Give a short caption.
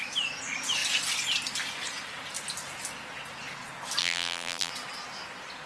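Small birds chirping now and then, with short high calls scattered throughout, over irregular knocks, scuffs and splashy clatter of someone handling things.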